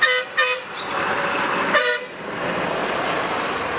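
Vehicle horns honking on a busy highway: a long blast ends just after the start, two short toots follow about half a second in, and another comes near the middle. Between them runs the steady noise of heavy traffic, a truck passing close by.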